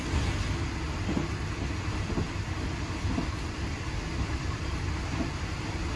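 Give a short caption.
State Railway of Thailand passenger train running along the track at speed, heard from an open carriage window: the steady running noise of wheels on rail, with air rushing past.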